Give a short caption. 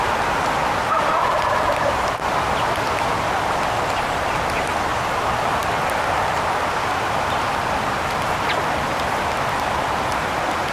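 Light rain pattering steadily on an umbrella overhead.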